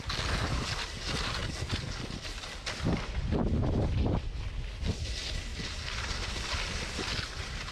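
Wind buffeting the microphone while being pulled fast over snow behind a harnessed sled dog, mixed with the rushing of gliding over the snow.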